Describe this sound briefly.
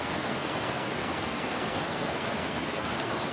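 Waterfall and creek white water rushing over boulders.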